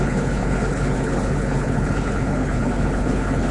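Burger patties sizzling on a grill grate over a steady low machine drone.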